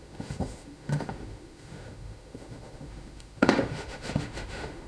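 Paper and card being handled and rubbed down by hand as glued cover paper is worked onto a book-box board, with soft scattered rustles and a sharp knock about three and a half seconds in.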